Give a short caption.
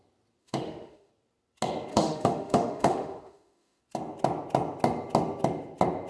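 Mallet lightly tapping a bearing seal into the back of a disc brake rotor hub.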